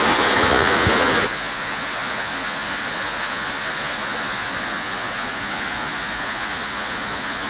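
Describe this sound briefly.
Shallow stream of water running over flat rock slabs, a steady rushing wash.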